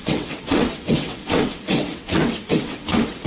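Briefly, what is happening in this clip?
Feet landing on a wooden floor during jumping jacks.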